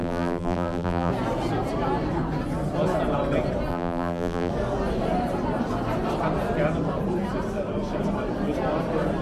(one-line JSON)
{"date": "2009-10-01 19:36:00", "description": "In a packed restaurant the crowd is rather talking than eating.", "latitude": "51.95", "longitude": "7.64", "altitude": "60", "timezone": "Europe/Berlin"}